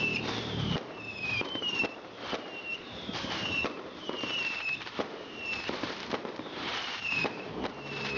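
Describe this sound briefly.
New Year fireworks and firecrackers cracking and banging in quick succession.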